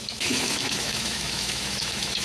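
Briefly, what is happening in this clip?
Fish patties frying in shallow olive oil in a cast-iron skillet.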